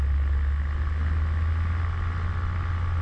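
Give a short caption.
Vittorazi Moster 185 two-stroke paramotor engine and propeller running steadily in flight.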